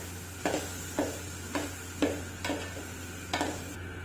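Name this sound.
spatula stirring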